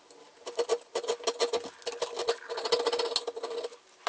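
Flat metal file rasping on a laminated wooden knife handle held in a vise, in quick repeated scratchy strokes that start just under a second in.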